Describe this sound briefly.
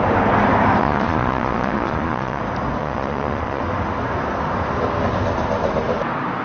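Outdoor street ambience.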